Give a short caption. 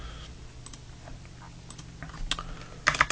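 Typing on a computer keyboard.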